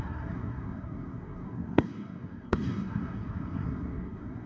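Fireworks display: two sharp bangs of aerial shells bursting, about two seconds in and again under a second later, each trailing off in an echo over a steady low rumble.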